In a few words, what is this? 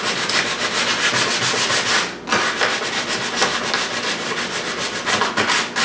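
sandpaper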